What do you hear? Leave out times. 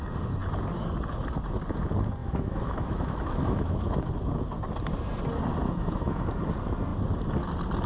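Wind buffeting an action camera's microphone on a mountain bike descending a dirt downhill trail, with steady rumble from the tyres and ride.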